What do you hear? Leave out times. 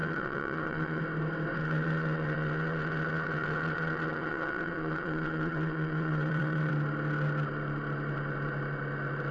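Motorcycle engine pulling away and accelerating through the gears.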